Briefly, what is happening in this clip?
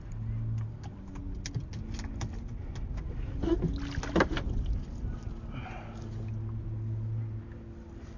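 A cast net being hauled in by hand over the side of a small boat: water pours off the mesh while the net's weights knock and rattle against the hull.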